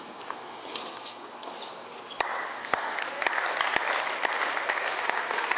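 Table tennis ball clicking off bats and table in a short rally. About two seconds in, applause breaks out, with loud single claps about twice a second.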